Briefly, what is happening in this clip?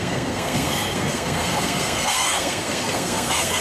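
BNSF intermodal train's double-stack container cars and trailer flatcars rolling past, a steady rumble of steel wheels on rail with high-pitched wheel squeals that come and go.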